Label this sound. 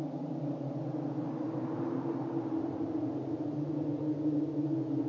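music drone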